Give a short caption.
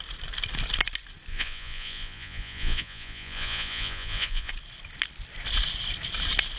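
Specialized Demo downhill mountain bike descending a rough dirt trail at speed: tyres rolling over dirt and rocks with constant rattling and sharp clatters from the chain and bike over bumps, under a heavy rumble of wind on the microphone.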